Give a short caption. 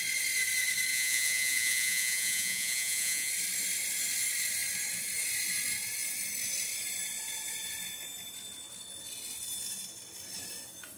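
Dunlap bandsaw with a new wide blade cutting through a wooden plank.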